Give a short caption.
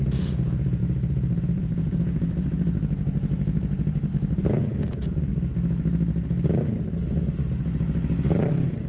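Kawasaki Eliminator 450's 451cc liquid-cooled parallel-twin engine idling.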